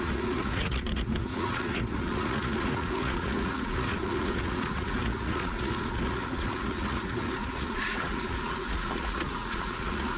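Steady wind and road noise rushing over a bike-mounted camera's microphone while riding at about 40 km/h, with a few sharp clicks about a second in and again near eight seconds. Near the end the noise turns suddenly brighter and hissier.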